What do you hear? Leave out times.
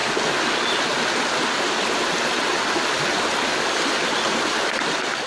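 Shallow rocky stream flowing steadily.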